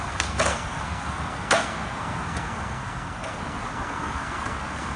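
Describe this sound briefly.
Skateboard urethane wheels rolling on concrete.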